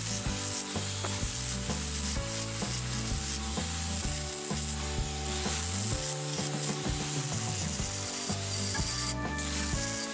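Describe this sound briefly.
Electric angle grinder fitted with a sanding disc, running and sanding along a curved hardwood handrail: a continuous scratchy rub of abrasive on wood.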